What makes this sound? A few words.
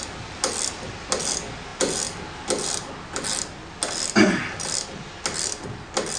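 ratchet wrench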